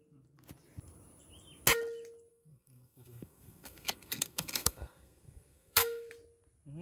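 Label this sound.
air rifle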